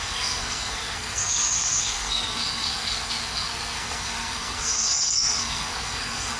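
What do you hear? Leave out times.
Steady rain hiss with birds calling over it.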